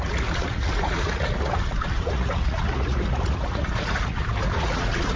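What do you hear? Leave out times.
Small waves lapping and splashing against shoreline rocks, with wind rumbling on the microphone.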